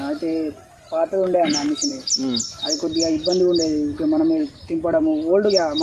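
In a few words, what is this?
bird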